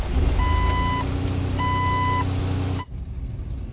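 Jeep's engine running, heard from inside the cabin, with a dashboard warning chime beeping three times, steady tones about a second apart. The sound cuts off suddenly about two and a half seconds in, giving way to the quieter rumble of the Jeep driving.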